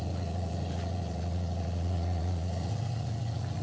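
Jeep engine running at low, steady revs while rock crawling, with a slight rise in revs about three seconds in.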